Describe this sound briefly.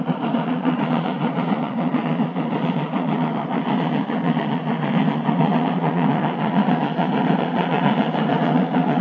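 Steam motor coach running along the track toward the listener, the sound of its engine and running gear on the rails growing steadily louder as it draws near.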